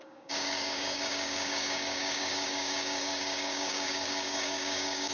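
Air plasma cutter with a built-in air compressor (a CUT 60) cutting metal. It starts about half a second in as a loud, steady hiss over a steady hum.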